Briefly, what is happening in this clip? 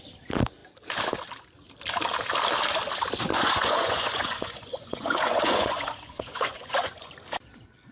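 Splashing and sloshing water as a cast net holding fish is hauled out of a shallow pond, in two loud bouts with scattered small splashes.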